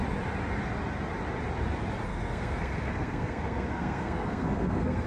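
Steady hum of road traffic on a city street, cars and buses passing without letup.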